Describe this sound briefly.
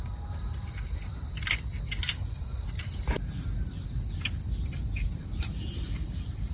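A steady high-pitched insect drone, with occasional light knocks and clicks from bamboo poles being handled and fitted together.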